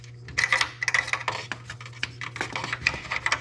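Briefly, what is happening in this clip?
Small hard plastic clicking, tapping and rubbing as an amber LED marker light is handled and pressed into the plastic honeycomb of an aftermarket grille, with many short clicks throughout.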